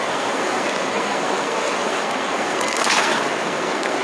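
River water rushing steadily through a fast, choppy run. A brief louder crackle of splashing comes about three seconds in.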